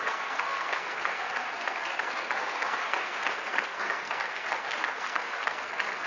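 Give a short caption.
A room of band members and audience applauding steadily for an award winner.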